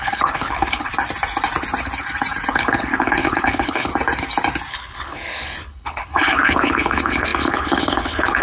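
Blowing through a straw into a bowl of dish-soap, water and paint mix: steady bubbling with many small pops as a mound of bubbles rises. It stops for about a second and a half around five seconds in, then starts again louder.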